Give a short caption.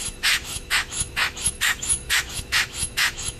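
Hand-squeezed rubber air blower puffing air into a mirrorless camera's open lens mount to blow dust off the image sensor.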